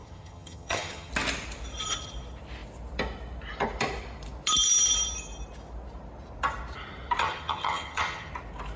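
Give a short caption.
Cordless drill boring through the car's steel front-panel seam to drill out the spot welds. It runs in several bursts.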